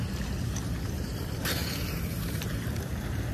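Wind buffeting the microphone in a steady low rumble, with one brief sharp rush of noise about one and a half seconds in.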